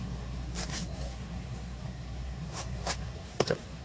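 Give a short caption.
Folding knife blade slicing and scraping through a paper shipping mailer and its tape, with rustling and several sharp clicks and crackles as the wrapping is cut and pulled. A steady low rumble runs underneath.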